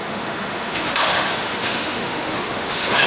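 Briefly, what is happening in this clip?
Automatic CNC screen printing machine for glass bottles running.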